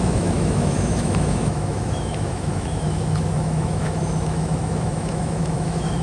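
Steady outdoor background: a high, even insect drone over a low hum, with a few short high chirps and faint scattered clicks.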